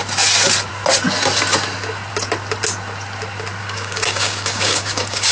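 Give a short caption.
Irregular small clicks, taps and rustles of a pointed tool picking at the backing of double-sided adhesive tape strips on a cardstock box and peeling it off.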